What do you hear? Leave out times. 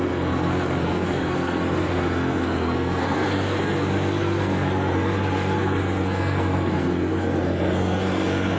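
Motorcycle engine running steadily under load on a steep climb.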